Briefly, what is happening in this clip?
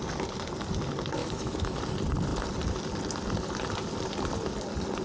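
Bicycle tyres rolling over a fine gravel path: a steady crunching crackle of many small pops.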